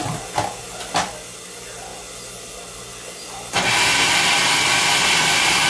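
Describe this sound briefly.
Food processor blending chickpeas loosened with their cooking water into a purée.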